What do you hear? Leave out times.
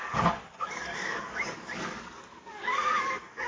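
Losi DBXL-E 2.0 electric 1/5-scale RC buggy's brushless motor and drivetrain whining, the pitch rising and falling with repeated bursts of throttle as it drives over grass and a dirt jump.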